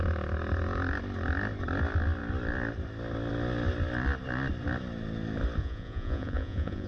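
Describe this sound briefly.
Racing ATV engine revving up and down over and over as the throttle is worked along a rough dirt trail, heard close from the quad itself.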